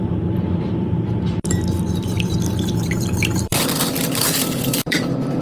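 Parchment paper rustling loudly for about a second as a sheet is handled, followed by two sharp clinks of metal on glass about half a second apart.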